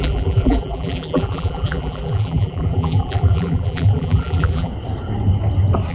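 Close-up eating sounds: fingers squishing and mixing soft khichdi and potato on a steel plate, with many small wet clicks, then a handful taken into the mouth and chewed near the end.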